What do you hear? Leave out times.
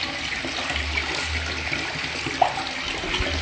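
Water running steadily into a fish pond, an even rushing noise, with a few dull low rumbles.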